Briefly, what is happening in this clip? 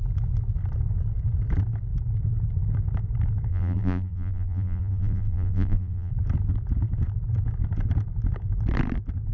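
Bicycle tyres rolling over a cobblestone road.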